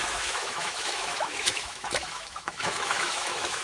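Seawater splashing and trickling at the stern of a slowly moving sailboat, with a few sharper small splashes.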